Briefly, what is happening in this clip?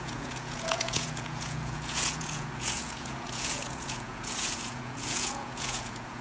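Foam packing wrap rustling and crinkling in irregular bursts as it is unrolled and opened by hand. A steady low hum runs underneath.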